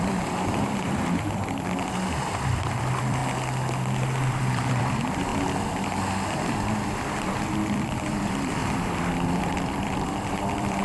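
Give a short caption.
Jet ski engines running at speed out on the water, the engine note shifting up and down as the riders throttle and turn, over a steady hiss of wind and surf.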